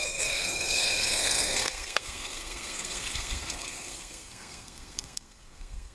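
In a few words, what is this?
pouring water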